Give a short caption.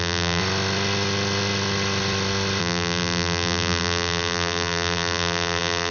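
A twin-cylinder two-stroke engine built from two 26 cc brush-cutter engines runs steadily, driving a wooden propeller.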